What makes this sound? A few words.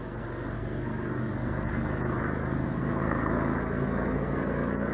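engine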